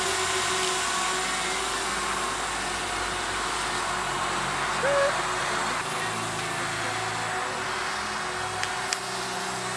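DJI Spark quadcopter's propellers buzzing steadily as it hovers and flies close by, cutting off abruptly near the end.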